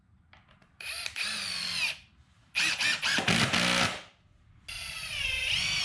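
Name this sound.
cordless drill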